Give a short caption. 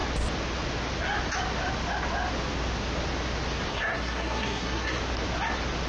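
A dog whimpering faintly in short, high-pitched whines that come in small clusters several times.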